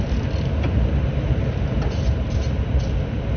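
Socket ratchet wrench clicking in short bursts as a bolt on the Zamboni's blade-bar coupling is turned, over a steady low machinery rumble.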